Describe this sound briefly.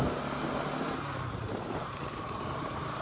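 Motorcycle engine running under way, its note easing off and picking up again with the throttle.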